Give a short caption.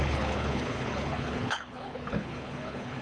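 Kitchen clatter: utensils and dishes clinking over a steady background hum and noise.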